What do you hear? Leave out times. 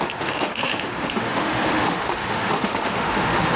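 CrossCountry Class 220 Voyager diesel multiple unit running past, with its underfloor diesel engines giving a steady low drone. Its wheels knock sharply and irregularly over the rail joints and pointwork.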